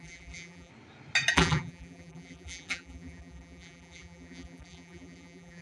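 A utensil clinks briefly against a dinner plate while toppings go onto a plated omelet. The loudest clink comes about a second in, with a lighter tap about two and a half seconds in, and little else in between.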